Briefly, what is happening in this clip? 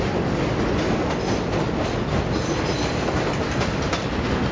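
Budd-built R32 subway train running past at speed: a loud, steady rumble with its steel wheels clattering over the rail joints in a quick run of clicks.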